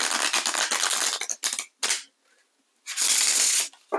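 Small tarot deck being riffle-shuffled by hand: a fast rattle of flicking cards lasting about a second and a half, a couple of short taps, then a second, shorter burst of riffling about three seconds in.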